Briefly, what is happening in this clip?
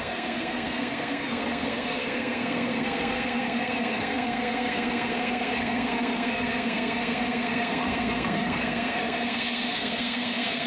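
Narrow-gauge steam locomotive drawing slowly closer, its steady hum growing louder.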